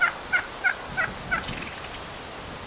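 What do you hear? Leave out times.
Turkey calling.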